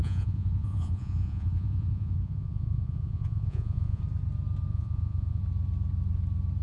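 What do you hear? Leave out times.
Truck driving along, with a steady low engine and road rumble.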